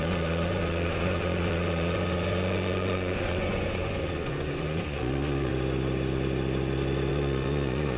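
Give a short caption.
Kawasaki Z900RS inline-four engine through its stock exhaust, heard from on board while riding. The engine note climbs slowly in each gear and drops back at each of several gear changes.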